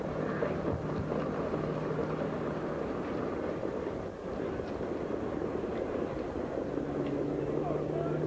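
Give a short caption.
Harness-racing mobile starting-gate car's engine running steadily as a low hum over a grandstand crowd's murmur.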